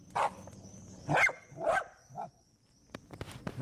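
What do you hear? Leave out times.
A dog barking off-screen: a series of short, sharp barks, some in quick pairs, aimed at a frightened cat that stands its ground with its fur bristling.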